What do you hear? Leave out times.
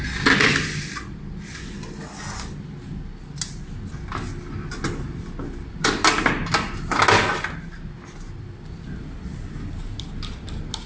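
Handling of a security-camera recorder's metal case and parts.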